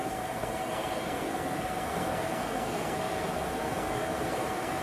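EF81 electric locomotive hauling a container freight train approaches slowly, giving a steady mechanical hiss and rumble with a constant hum-like whine over it.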